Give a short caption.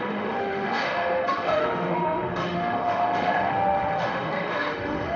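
Church bells pealing continuously, with many overlapping strikes ringing on.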